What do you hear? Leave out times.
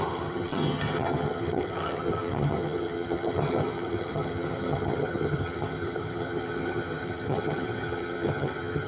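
A carbon steel wok heated over a gas hob burner, giving a low steady hiss as it is tilted to smoke the oil onto every surface for seasoning.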